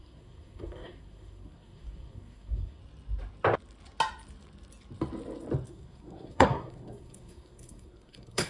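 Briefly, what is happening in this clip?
Dishes and cutlery clattering: a burst of scraping and clinking.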